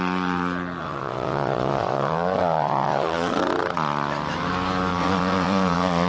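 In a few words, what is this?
dirt bike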